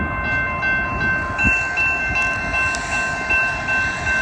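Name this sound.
crossing bell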